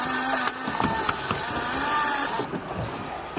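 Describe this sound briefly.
Conventional fishing reel on a heavy boat rod working: a steady whirr with scattered clicks from the reel mechanism.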